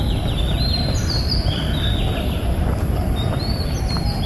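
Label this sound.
bird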